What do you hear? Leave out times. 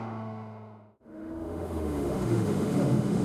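Race car engine at full throttle climbing toward the listener.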